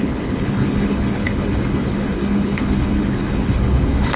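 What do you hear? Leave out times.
Hard plastic Play-Doh toy pieces clicking and clattering as they are handled.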